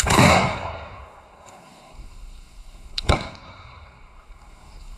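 Flintlock pistol firing: a brief snap of the lock and pan, then the main report with a short echoing tail. A second sharp crack comes about three seconds later.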